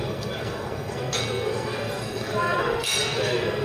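Indistinct background chatter in a large room, with tableware clinking: one sharp ringing clink about a third of the way in and a louder one near three-quarters through.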